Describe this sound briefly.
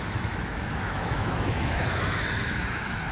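2016 Audi A6's 2.0 TDI four-cylinder diesel engine running at idle, a steady low rumble.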